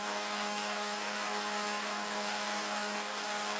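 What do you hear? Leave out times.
Suzuki GSX-R600's inline-four engine running at a steady highway cruise, a constant high whine, with wind rushing over the microphone.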